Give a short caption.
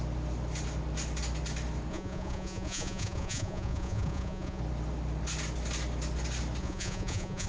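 3x3 Rubik's cube being turned, faint plastic clicks of the layers, some single and some in quick runs, with short pauses between.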